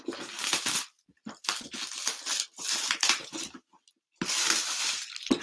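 Seals and wrapping being torn off a sealed cardboard hobby box, in three stretches of tearing and crinkling.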